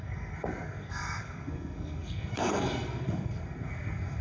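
Cricket ball knocks: a soft, short knock just after half a second in, then a loud sharp crack with a brief ringing tail about two and a half seconds in.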